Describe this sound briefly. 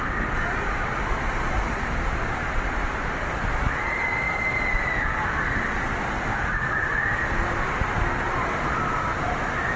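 Steady rushing water-park ambience, with faint distant voices rising and falling over it now and then.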